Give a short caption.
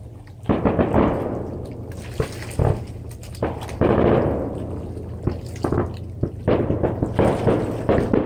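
Fireworks display: a continuous run of sharp bangs from bursting shells, several close together at times, each trailing off in crackle and rumble.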